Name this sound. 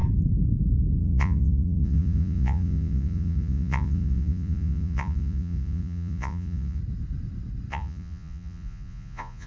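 dripping tap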